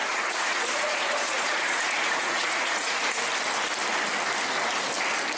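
Crowd of schoolchildren applauding, a dense steady clapping from many hands.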